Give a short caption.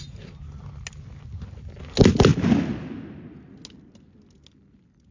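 7.62 mm M240B machine guns firing on the range.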